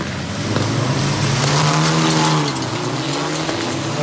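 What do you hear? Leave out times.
Rallycross Supercar engines revving hard as cars race past on a muddy track, the engine note rising and falling through gear changes.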